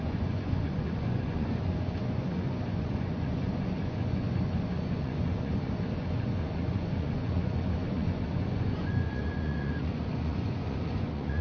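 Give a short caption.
Ord-Bot 3D printer printing: its stepper motors buzz and whine in shifting tones as the head and bed move, over the steady noise of its cooling fans.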